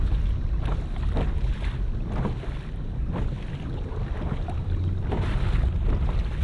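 Kayak moving across choppy water, with short splashes of water against the hull or paddle coming roughly every second over a heavy rumble of wind on the microphone.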